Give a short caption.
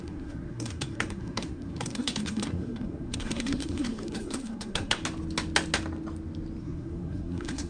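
Small precision screwdriver working screws out of a laptop's plastic bottom case: faint, scattered light clicks and ticks, thicker in two stretches, over a low steady hum.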